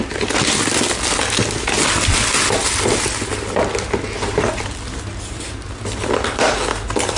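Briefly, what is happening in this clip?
A cardboard trading-card box being handled and opened by hand. It starts with rustling and crinkling.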